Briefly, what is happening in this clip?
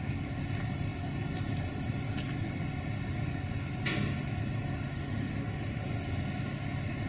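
Duewag BR628 diesel multiple unit rolling slowly into the platform and stopping, its diesel engine running with a steady hum.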